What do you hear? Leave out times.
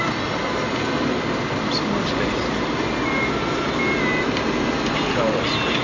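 Road and engine noise heard inside a moving car's cabin: a steady rumble and hiss.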